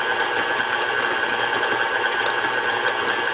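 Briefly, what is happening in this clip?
KitchenAid Artisan stand mixer running steadily with its dough hook, beating stiff cookie dough.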